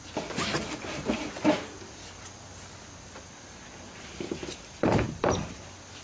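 Ratchet tie-down strap being worked and locked down: a few scattered metal clicks, then two loud clacks about half a second apart.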